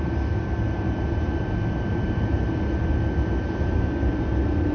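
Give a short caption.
Tram running on its rails, heard from inside the cabin: a steady low rumble with a constant high tone throughout.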